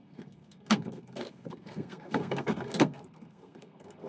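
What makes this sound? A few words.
angle grinder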